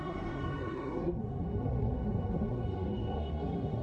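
Truck horn sounded in one steady blast of about a second and a half, heard from inside the cab over the engine and road drone. It is a warning honk at a car that pulled in ahead of the truck and braked.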